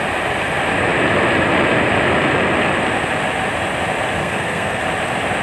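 Diesel generator running, heard as a steady, even machinery noise with no changes in pitch or rhythm.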